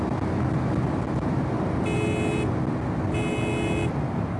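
Revolt 70cc motorcycle riding at speed, wind rushing over the microphone over the engine, with two short beeps of the bike's horn, one about two seconds in and a slightly longer one a second later.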